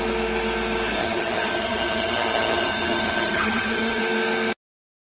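Anet A8 3D printer running as it lays down its first layer. The stepper motors whine in steady tones that stop and start as the print head changes moves, over a steady hiss. The sound cuts off to dead silence about four and a half seconds in.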